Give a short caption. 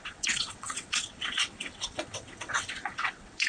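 Close-miked chewing and wet mouth smacks of a person eating soft steamed dumplings: a dense, irregular run of short smacks and clicks.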